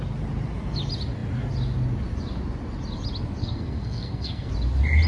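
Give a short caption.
Street ambience: a motor vehicle drives past.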